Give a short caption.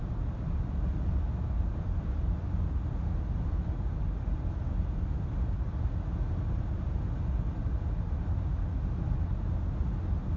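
Cabin noise of a 2019 Audi e-tron 55 cruising flat out at its top speed of about 200 km/h: a steady, loud low rumble of wind and tyre noise.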